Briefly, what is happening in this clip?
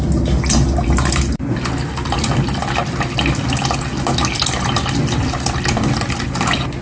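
Liquid pouring from a jug into a stainless steel pot, splashing onto the contents.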